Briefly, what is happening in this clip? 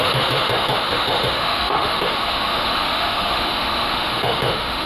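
Metal spoon clinking sharply against a stainless steel skillet and glass jar while minced garlic is spooned into oil, the clinks coming in quick clusters over a steady hiss.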